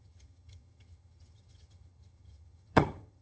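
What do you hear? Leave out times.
Hammer blows on a bolt left in a Brembo brake caliper, driving out its pressed-in parts.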